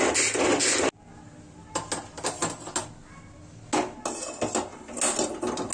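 A hand-pulled string vegetable chopper whirring and rasping in quick strokes, which cuts off about half a second in. Then a handheld spark gas lighter is clicked at a gas stove burner, with scattered sharp clicks that grow louder in the last two seconds.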